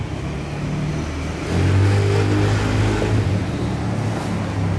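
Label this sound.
engine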